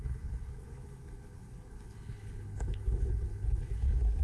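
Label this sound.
handling noise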